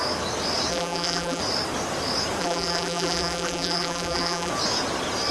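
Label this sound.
insect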